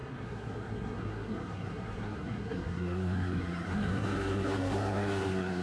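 A motor scooter passing close by on the street. Its engine hum grows louder over the first few seconds, is loudest about four to five seconds in, then eases off a little as it moves away, over a steady background of city traffic.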